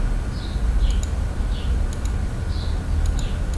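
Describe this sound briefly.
Computer mouse clicking now and then, faint, against faint high chirps in the background.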